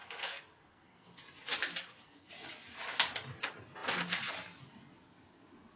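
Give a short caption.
Paper pages rustling as they are leafed through and turned, in a string of short, faint rustles with brief pauses between them.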